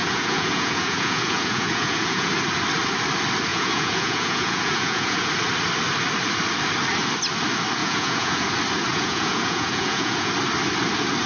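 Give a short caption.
Steady rush of shallow water pouring across and over a low weir.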